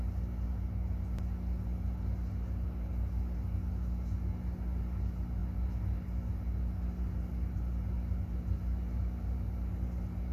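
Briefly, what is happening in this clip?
Steady low hum with a constant rumble underneath, like a small motor running without change.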